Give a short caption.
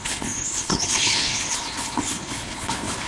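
Tennis rally on a clay court: a handful of sharp pops from the ball being struck by rackets and bouncing.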